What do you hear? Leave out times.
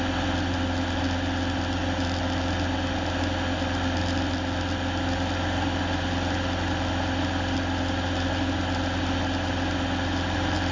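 Cessna's piston engine and propeller running steadily in flight, a loud even hum heard from inside the cabin.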